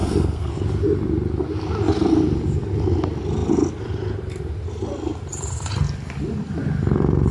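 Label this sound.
cat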